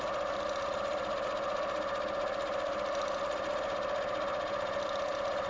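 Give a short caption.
Sewing machine running steadily through free-motion quilting, its needle stitching through the layered quilt top, batting and backing as the fabric is guided by hand.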